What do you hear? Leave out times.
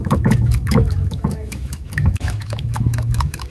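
Wire balloon whisk beating egg yolks in a white ceramic bowl: fast, irregular clicking of the wires against the bowl.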